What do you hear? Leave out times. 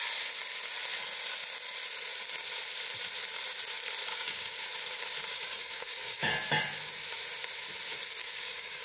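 Chuck roast searing in hot olive oil in a stainless steel stockpot.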